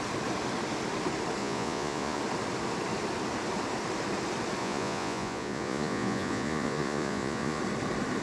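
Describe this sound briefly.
Mountain stream water rushing steadily over rocks.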